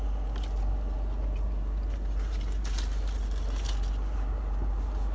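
A man chewing a mouthful of maple chicken biscuit sandwich close to the microphone, with a few faint crunches and clicks, over a steady low hum.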